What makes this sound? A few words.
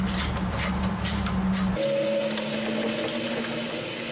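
transfer screws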